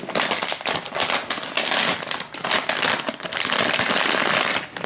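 Foil blind-bag packet crinkling in the hands as it is worked open, a dense run of crackles that comes and goes.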